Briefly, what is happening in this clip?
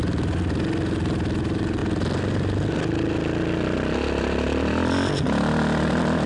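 Yamaha Raptor 700R sport quad's single-cylinder four-stroke engine running under way, its pitch rising and falling as the throttle is worked, with rattles and knocks from the machine over the rough dirt trail.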